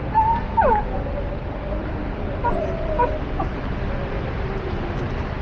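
An animal's short, high squeaky calls with quick pitch slides, about half a second in and again around two and a half seconds in, over a steady low rumble.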